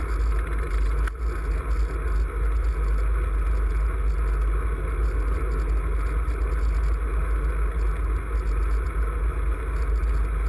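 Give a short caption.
Wind buffeting the microphone of a camera on a moving road bicycle: a loud, steady, deep rumble.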